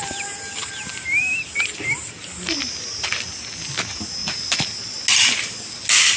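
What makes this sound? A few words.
footsteps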